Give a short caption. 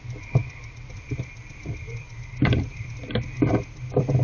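Barn owl in a wooden nest box handling and tearing at a mouse: irregular taps, knocks and scrapes as it moves on the floor litter.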